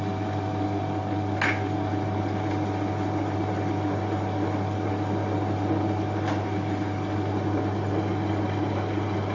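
Metal lathe running at its lowest spindle speed, a steady mechanical hum with a constant whine, while a 7 mm cobalt drill in the tailstock is fed into the end of a hard steel Morse taper. A sharp click about one and a half seconds in.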